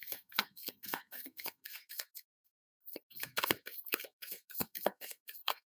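A tarot card deck being shuffled by hand: a quick run of faint card flicks and rustles, breaking off briefly about halfway through and then going on.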